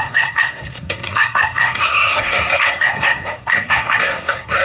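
Chickens clucking in quick, repeated short calls, with one longer drawn-out call in the middle.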